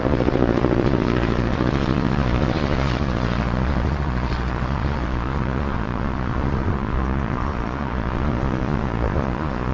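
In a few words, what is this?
bridge traffic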